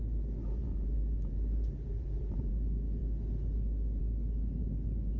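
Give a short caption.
Steady low rumble heard from inside an aerial ropeway gondola as it travels along the cable.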